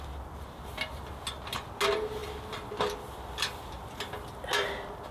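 Metal stove flue pipe sections clinking and knocking as they are fitted together through the tent's stove opening: about five sharp metallic taps, the loudest ones ringing briefly.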